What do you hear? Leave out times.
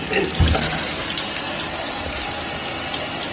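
Handheld shower head spraying water over a wet malamute's head and coat, the water running off and splashing into the bathtub in a steady hiss.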